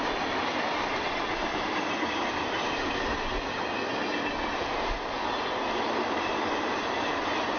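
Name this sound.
freight train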